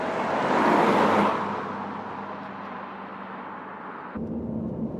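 A car drives past close by, its engine and tyre noise swelling to a peak about a second in and then fading as it drives away. Near the end the sound cuts to the steady low hum of the engine heard from inside the car's cabin.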